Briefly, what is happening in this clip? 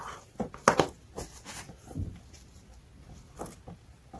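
Irregular light metal clicks and taps of an Allen key turning and seating bolts in a gaming chair's backrest bracket, coming in scattered clusters.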